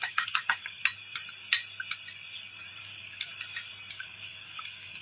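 Cornflour slurry being stirred in a small container, the utensil clinking against its side in quick, irregular light ticks that thin out after about two seconds.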